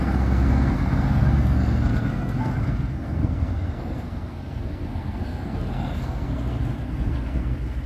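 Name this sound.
truck engine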